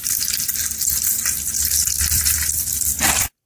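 Sliced pork sausage frying in fat in a cast-iron pot: a steady sizzle full of small, irregular crackles and pops. It breaks off suddenly near the end.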